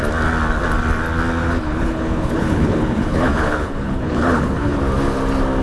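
1986 Yamaha RX 100's two-stroke single-cylinder engine running under way, its pitch dipping around two seconds in and climbing again as it revs up. Heavy wind rumble on the helmet microphone.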